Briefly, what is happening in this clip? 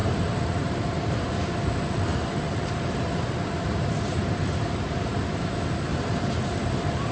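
Produce pouring from a hopper into a hanging big bag as it fills, with machinery running.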